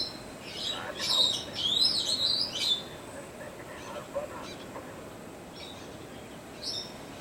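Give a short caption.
Wild birds calling.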